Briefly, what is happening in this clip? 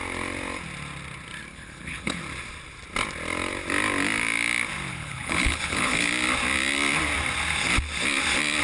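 Motocross bike engine revving up and dropping back again and again, heard from on the bike while riding a dirt track, over a steady rushing noise. A few sharp knocks cut through at points.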